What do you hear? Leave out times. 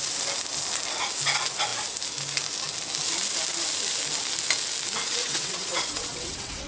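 Beef fat sizzling on a hot steel teppanyaki griddle, with metal spatulas clicking and scraping against the plate now and then.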